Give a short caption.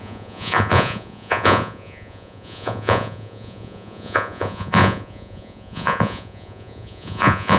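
Kitchen knife slicing strawberries on a wooden cutting board.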